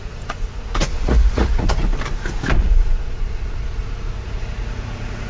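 Rear seatback of a 2018 Jeep Wrangler JL Unlimited being folded down: a run of clicks and knocks from the latch and hinge, ending in a heavier thud about halfway through as the seatback lands flat.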